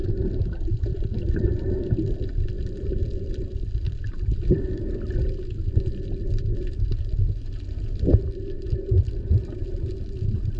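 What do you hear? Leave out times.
Muffled underwater water noise picked up by a submerged camera microphone: a steady low rushing and sloshing, with a few faint clicks scattered through it.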